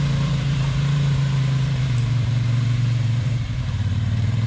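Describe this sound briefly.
ATV engine revving hard in quick repeated rises and falls.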